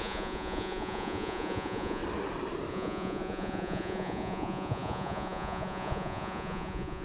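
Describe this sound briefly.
McDonnell Douglas MD-80-series airliner on landing approach, its rear-mounted JT8D turbofans giving a steady jet roar.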